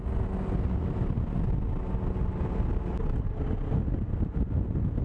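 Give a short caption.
Benelli 600i motorcycle's inline-four engine running under way.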